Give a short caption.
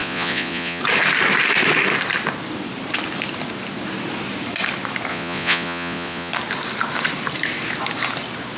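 Shih Tzu crunching and chewing dry kibble.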